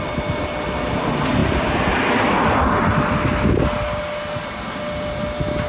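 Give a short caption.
The electric hydraulic pump motor of a JLG 10RS electric scissor lift whines steadily as the platform is raised.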